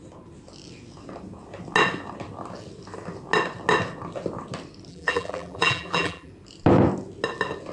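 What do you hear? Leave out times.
A silicone-headed utensil stirring flour in a large glass mixing bowl, knocking against the glass in about a dozen irregular clinks that ring briefly.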